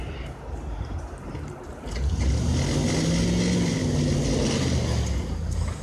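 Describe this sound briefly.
Engine of a pickup truck fitted with a snowplow, running as the truck manoeuvres, with a low rumble throughout.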